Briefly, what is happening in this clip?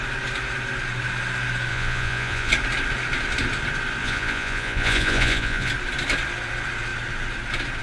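Zetor Forterra 115 tractor's four-cylinder diesel engine running steadily while driving, heard from inside the cab, with a steady high whine and scattered rattles and knocks from the cab.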